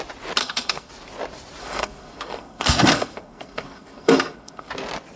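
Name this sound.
car door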